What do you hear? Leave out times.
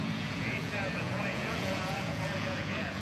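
Several dirt-track race cars' engines revving together, their pitch repeatedly rising and falling as the cars accelerate and lift around the oval.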